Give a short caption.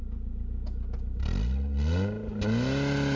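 BMW E36 316i Compact's 1.6-litre M43 four-cylinder heard at its standard factory exhaust tip.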